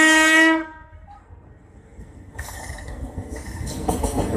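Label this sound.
freight train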